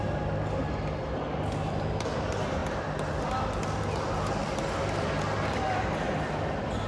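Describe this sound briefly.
Busy indoor badminton hall: many overlapping voices chatter across the hall, punctuated by frequent sharp clicks of rackets hitting shuttlecocks and shoes on the court floor, over a steady low hum.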